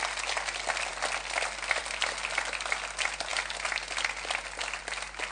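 Audience applauding: a steady patter of many hands clapping, fairly faint.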